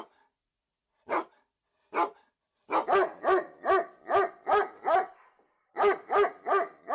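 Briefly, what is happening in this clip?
Dog barking.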